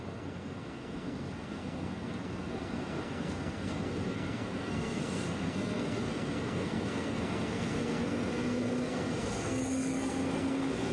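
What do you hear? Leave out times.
JR West 213 series electric train pulling away from a station: its traction motors and gears whine, rising in pitch as it gathers speed.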